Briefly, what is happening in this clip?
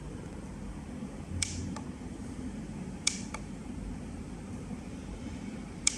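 Three sharp double clicks.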